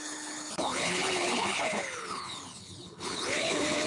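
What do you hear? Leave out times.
Bandsaw running steadily as it rips thin slats off a wooden board.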